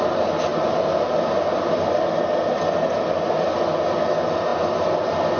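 Blower-fed propane forge running: the burner flame and its electric blower fan make a constant rushing noise, even and unchanging throughout.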